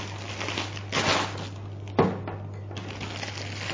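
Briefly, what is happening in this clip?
Plastic packaging crinkling and rustling as a mailed parcel is opened and unwrapped.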